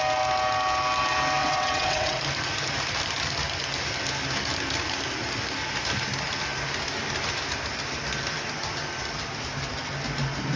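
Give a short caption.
Model electric locomotive, the ZSSK class 381 in miniature, running past with its passenger coaches, the wheels and motor making a steady running noise.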